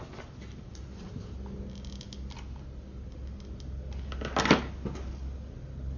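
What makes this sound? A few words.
craft handling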